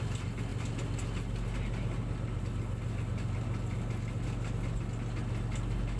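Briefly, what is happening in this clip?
Fishing boat's engine running steadily with a constant low drone.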